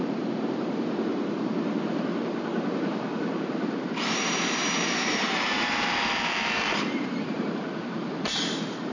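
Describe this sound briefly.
Cordless ProPress press tool running one press cycle on a copper fitting.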